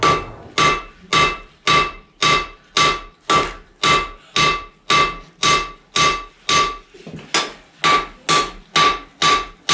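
Blacksmith's hand hammer striking hot metal on an anvil, about two steady blows a second, each blow ringing. The blows stop about a second before the end, and a few quicker, lighter taps follow.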